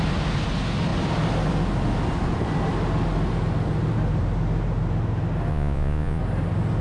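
Motor yacht running at speed: a steady low engine drone under the constant rush of its churning wake.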